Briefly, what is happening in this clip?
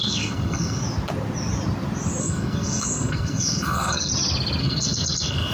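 Birds chirping in short repeated calls over a faint low hum.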